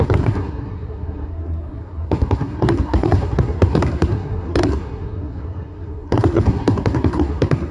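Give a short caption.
Fireworks bursting close by: rapid volleys of bangs and crackles in three or four clusters, with short lulls between.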